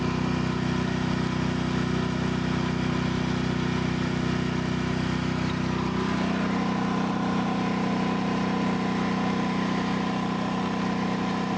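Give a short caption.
Sportsman 4000LP propane portable generator running steadily with an even engine drone.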